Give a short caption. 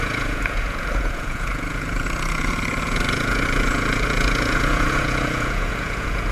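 Sport quad bike's single-cylinder four-stroke engine running at cruising revs over a dirt track, its pitch rising and falling gently with the throttle, under a steady rushing noise.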